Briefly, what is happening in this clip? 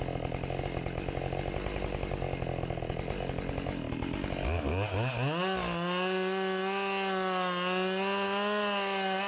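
Husqvarna 572XP two-stroke chainsaw with Oregon RD ripping chain running at high speed, ripping lengthwise along a log in a freehand milling cut.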